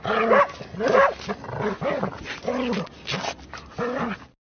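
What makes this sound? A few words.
puppy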